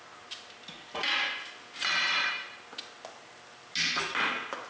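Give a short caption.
A steel tyre-changing bar clanking against the steel wheel rim of a truck tyre.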